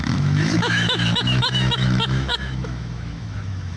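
A car engine passing close by, a low steady hum that swells a moment after the start and fades away after about three seconds. Over it comes a woman's high-pitched laughter in quick repeated pulses.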